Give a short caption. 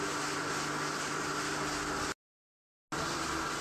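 Steady machine hum with a constant hiss, like a fan or motor running.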